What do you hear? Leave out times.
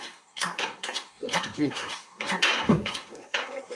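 Hydraulic engine hoist being worked to lift the engine and transmission out of a 1968 Dodge Charger: irregular metallic clicks, clanks and rattles from the hoist, chain and engine.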